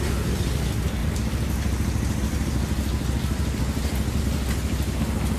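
The single main engine of a wooden fishing carrier vessel running steadily with a deep drone, its propeller wash churning the water into a constant rushing hiss.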